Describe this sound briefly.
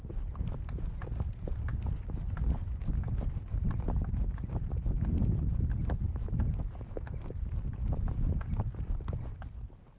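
Horse's hooves striking a sandy dirt trail in a steady, continuous run of hoofbeats, over a heavy low rumble.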